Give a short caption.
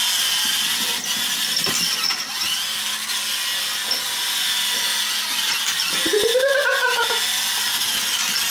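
Small electric motor of a toy race car whirring steadily, with scattered knocks and rattles of the plastic car.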